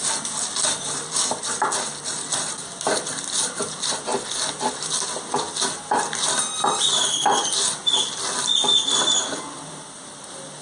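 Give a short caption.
Stone metate and stone hand roller grinding green chiles, onion, garlic and hierba santa.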